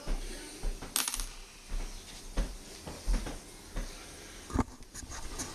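Small steel fish hook clinking onto a hard tabletop about a second in, a bright metallic click with a brief ring. Several dull knocks and handling bumps against the table follow.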